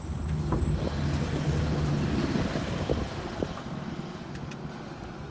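A Class 642 Desiro diesel multiple unit going by: its diesel engine hum swells over the first two to three seconds, then fades. A couple of sharp clicks come just past the middle.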